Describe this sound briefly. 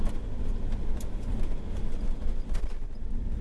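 Steady low rumble of an RV's engine and tyres on the road, heard from inside the cab while driving, with a few faint ticks.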